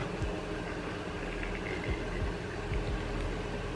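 Steady low background hum with a few faint, soft ticks from a metal probe working under a thick toenail.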